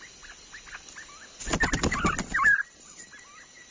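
A freshly caught young male forest quail flapping its wings hard for about a second, about halfway through, with short high calls mixed in. Faint bird chirps run underneath.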